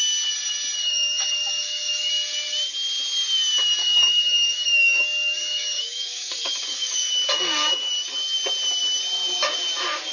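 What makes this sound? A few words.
router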